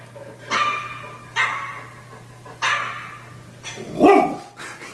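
Dogs barking: three higher, thinner barks about a second apart, then one much louder, deeper bark about four seconds in.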